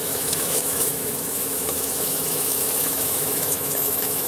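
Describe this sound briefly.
Mutton stew bubbling and sizzling in its liquid in an open aluminium pressure cooker as it is stirred, with a few sharp spoon knocks against the pot and a steady low hum underneath.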